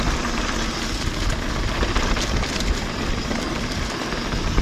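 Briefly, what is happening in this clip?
Mountain bike rolling fast along a dirt singletrack: wind rumbling on the camera microphone, tyres on dirt and a steady scatter of clicks and rattles from the bike.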